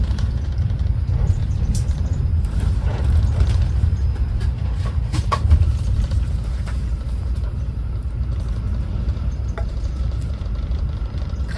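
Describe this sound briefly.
Steady low rumble of the Kintetsu 80000-series Hinotori electric express train running at speed, heard from inside the passenger cabin.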